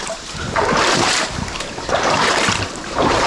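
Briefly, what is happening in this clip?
Footsteps in waders sloshing and splashing through water and deep silt.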